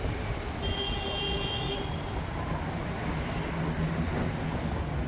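City street ambience: a steady low traffic rumble, with a brief high-pitched squeal lasting about a second, beginning about a second in.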